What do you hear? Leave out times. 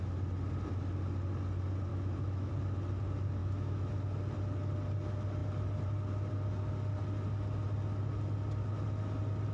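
Engine and tyre noise heard from inside a Mercedes-Benz vehicle driving on a wet road.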